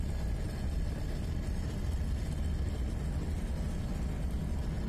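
Vehicle driving along a road: a steady, loud, low rumble of engine, tyres and wind, heard from inside the vehicle.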